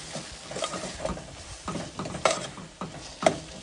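Steel spoon stirring and scraping a thick tomato and drumstick-leaf fry in a stainless steel pot, over a faint sizzle. The spoon knocks sharply against the pot twice, about two and a half and three and a half seconds in.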